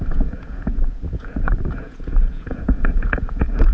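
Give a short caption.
Action-camera sound of a player on the move: irregular thumps, knocks and rustling from footsteps and handled gear, with wind buffeting the microphone.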